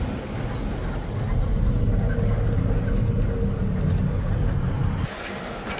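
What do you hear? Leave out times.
A 14-wheeler truck running, with a steady low engine drone and road noise.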